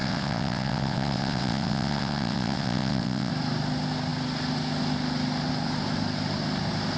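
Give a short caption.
Large industrial wood chipper running under load, chipping logs, its engine droning steadily.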